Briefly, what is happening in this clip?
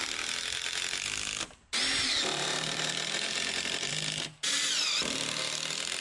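DeWalt cordless impact driver driving long screws into rough-sawn timber beams.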